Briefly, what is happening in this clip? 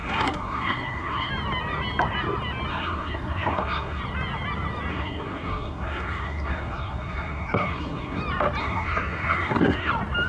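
A flock of birds calling without pause, many short calls overlapping, with a few sharp snaps as a goat chews and strips leaves from a branch.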